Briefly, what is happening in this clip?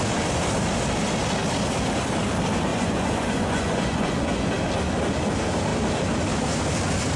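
A railroad train rolling past, a steady loud rumble and rattle of its wheels on the rails.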